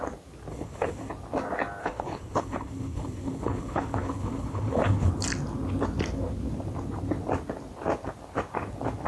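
Close-up chewing of sushi rolls: wet mouth sounds with sharp, irregular crunches and clicks.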